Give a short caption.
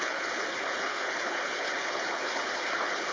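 Shallow river running steadily over stones, an even rushing babble of water.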